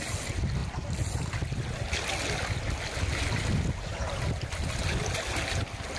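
Gusting wind buffeting the microphone in a constant low rumble, with the hiss of small waves washing against harbour rocks swelling about two seconds in and again near the end.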